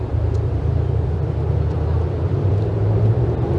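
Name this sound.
motor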